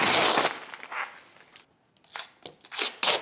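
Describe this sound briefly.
Plastic packaging rustling and crinkling as clear plastic shelf panels are unwrapped and handled, in a series of separate bursts.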